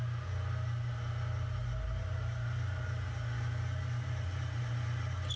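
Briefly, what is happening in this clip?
Milling machine running slowly in back gear, a large twist drill cutting into a rusty steel bar, with a steady low motor-and-gearing hum.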